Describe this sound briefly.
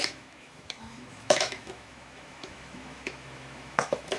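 A plastic lotion bottle being flipped and landing on a hard floor, with the toilet roll handled and knocked over: a string of sharp knocks and clacks.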